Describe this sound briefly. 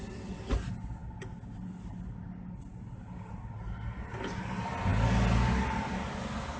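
Street traffic heard from inside a stopped car's cabin over a low engine hum.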